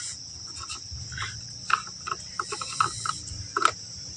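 A few light plastic clicks and taps as a yellow screw-on filler cap on a car engine is turned and lifted off. Under them runs a steady high-pitched insect chirring.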